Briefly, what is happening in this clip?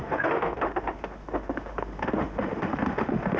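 Running footsteps of several men: a fast, irregular crunching patter over rough ground and undergrowth.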